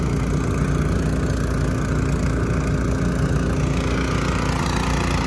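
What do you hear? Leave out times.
Single-cylinder engine of a two-wheel 'pat pat' walking tractor running steadily while it is driven along a road, heard up close.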